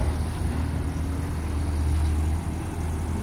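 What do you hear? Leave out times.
Caterpillar 320D tracked excavator's diesel engine running steadily with a deep hum, with a few sharp clanks from the machine as it works.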